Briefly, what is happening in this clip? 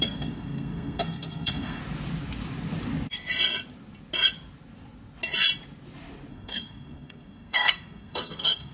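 Metal fork clinking and scraping against a ceramic plate in short, irregular strikes as it pushes jelly cubes off.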